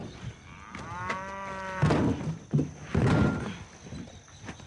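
A cow moos once, one call of about a second, followed by a few short knocks.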